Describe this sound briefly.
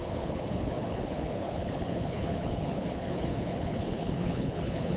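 Motorcycle running at high speed, with heavy wind rush over the microphone and a steady engine whine that creeps up in pitch.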